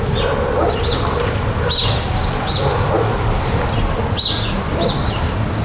Arica, Corral, Valdivia, Los Ríos, Chili - AMB CORRAL MORNING STREET ACTIVITY CAR PASSING DOG WALLA MS MKH MATRICED
This is a recording of a street in Corral, by morning. I used Sennheiser MS microphones (MKH8050 MKH30) and a Sound Devices 633.